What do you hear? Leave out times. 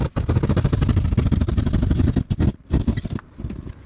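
Drywall being cut by hand with a bladed hand tool.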